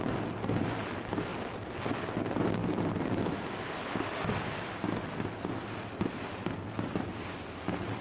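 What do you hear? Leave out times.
Aerial fireworks bursting overhead in a dense, continuous crackle of many overlapping small pops.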